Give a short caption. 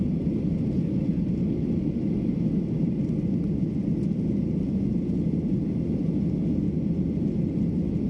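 Jet airliner cabin noise: the engines and rushing air heard from inside the cabin at a window seat, a steady low rumble.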